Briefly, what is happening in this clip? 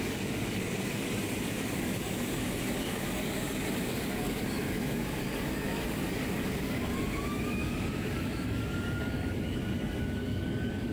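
Boeing 757-200's twin jet engines spooling up to takeoff thrust for the takeoff roll, heard from inside the cabin.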